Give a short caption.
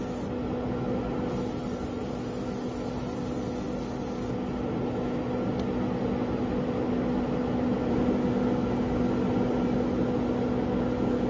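Airbrush spraying paint with a high hiss that stops and starts several times as the trigger is released and pressed again, over the steady hum of a spray booth's exhaust fan.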